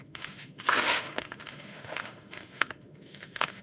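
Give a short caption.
Hands crushing and crumbling dry clumps of compacted sand in a plastic tub: irregular crunches and crackles.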